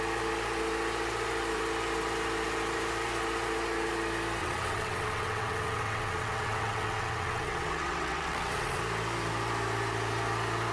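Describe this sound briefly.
Yamaha FZ6R's 600 cc inline-four engine idling steadily.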